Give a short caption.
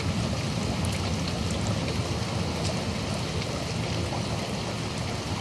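Steady rain falling.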